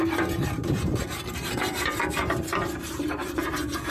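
Rough rubbing, scraping noise made of many short irregular strokes, over the steady drone of a tractor engine.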